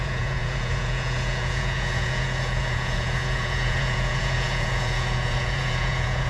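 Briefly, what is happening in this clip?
Combine harvester running steadily as it harvests corn: an even, unchanging machine hum with a few steady tones and no change in speed.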